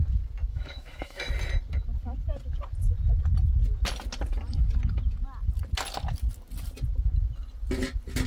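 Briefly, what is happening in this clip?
Stones knocking and scraping as loose rocks are picked up and moved on a rocky slope.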